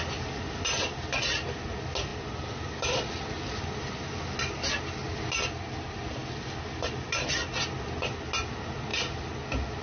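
Shrimp sizzling in hot oil in a wok while they are stir-fried through, a metal wok spatula scraping and clacking against the pan at irregular moments over the steady sizzle.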